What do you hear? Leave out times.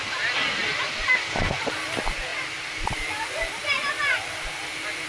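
A steady, loud hiss of background noise, with faint distant voices calling out a few times.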